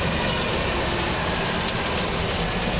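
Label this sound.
truck engine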